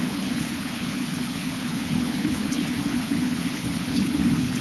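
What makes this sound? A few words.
thunderstorm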